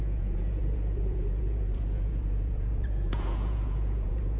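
Steady low hum of a large sports hall, with two sharp cracks of badminton rackets striking a shuttlecock about a second and a half apart near the middle and end, each with a short echo, and a fainter tick before them.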